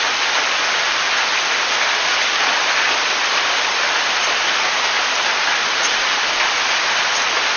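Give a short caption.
Steady rain falling on a wet, hard surface, an even hiss of drops.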